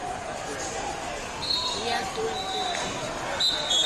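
Wrestling shoes squeaking on the mat, in short high squeaks about halfway through and again near the end, with a sharp thump shortly before the end, over the babble of a large hall full of people.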